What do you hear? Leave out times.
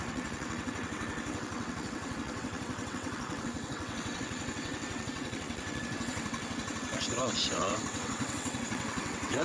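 An engine idling steadily.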